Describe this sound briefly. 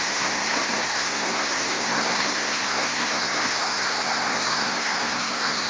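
Tiered mushroom-shaped fountain running, water falling off the rims of its caps in a curtain and splashing onto the bowl below: a steady, even splashing.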